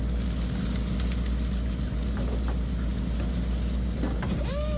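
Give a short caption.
Fishing boat's engine running steadily under a wash of water noise while the seine net is hauled aboard.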